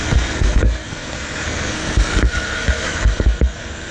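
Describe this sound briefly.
An 8.5 ft snowblower running steadily, with a high whine over its working noise and irregular low thumps.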